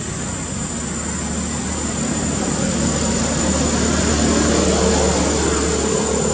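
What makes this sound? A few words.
engine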